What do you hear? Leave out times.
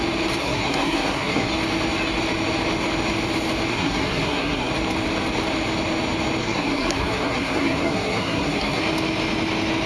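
Cabin noise of a Boeing 737-800 on final approach and landing: the CFM56 jet engines and airflow make a steady, loud roar with a steady low hum and faint high whines that come and go.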